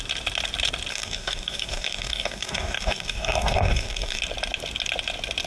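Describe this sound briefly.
Constant underwater crackling of snapping shrimp on a rocky reef, heard through the camera's housing.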